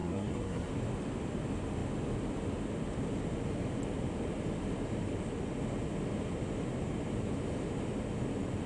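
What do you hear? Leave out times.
Steady cabin noise of an Airbus airliner in descent: the engines' low hum and the rush of air along the fuselage, heard from a window seat by the wing.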